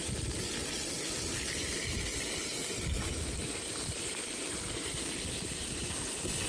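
Brook trout pieces frying in butter in a pan over a canister gas stove: a steady sizzle, with a few faint clicks as a fork turns the fish.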